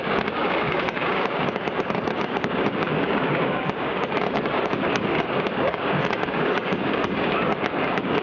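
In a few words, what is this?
fireworks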